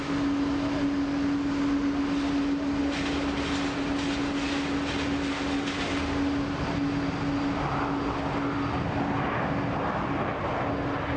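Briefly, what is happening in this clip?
Boeing 737-800 jet airliner with CFM56 turbofan engines landing and rolling out down the runway: a steady jet roar, with a constant low hum held underneath it throughout.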